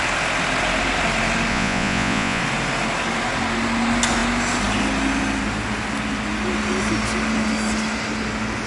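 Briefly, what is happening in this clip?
Case 580L Series 2 loader-backhoe's diesel engine running as the machine drives and manoeuvres, its note shifting up and down with engine speed.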